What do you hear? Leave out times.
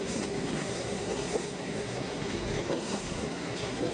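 A KiHa 40 series diesel railcar running, heard from inside the car: a steady diesel engine drone mixed with wheel-on-rail noise and occasional clicks over rail joints and points. Several stretches of high-pitched hiss and squeal come from the wheels as the train takes the curve.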